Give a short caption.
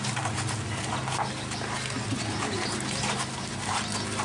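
Hooves of several ridden ponies walking on packed sandy ground: soft, irregular clops over a low steady hum.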